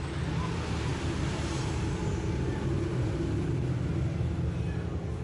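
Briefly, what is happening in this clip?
Road traffic.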